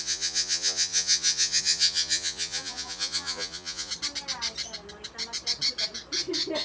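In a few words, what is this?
budgerigar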